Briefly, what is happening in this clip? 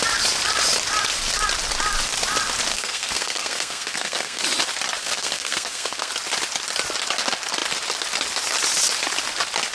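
Heavy rain falling steadily, with many close drops hitting a surface in sharp, dense patters.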